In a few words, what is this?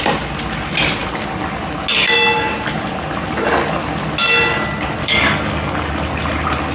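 spoon on pan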